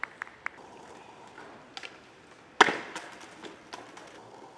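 Skateboard slam on asphalt: a few light clicks of the board, then one loud impact nearly three seconds in that dies away quickly, followed by smaller knocks.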